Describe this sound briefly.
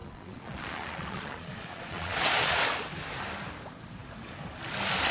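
Small Black Sea waves breaking and washing up a sandy, shell-strewn shore, coming in swells of surf hiss.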